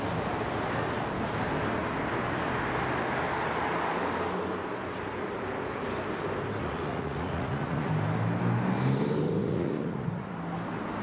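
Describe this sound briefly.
City street traffic running steadily.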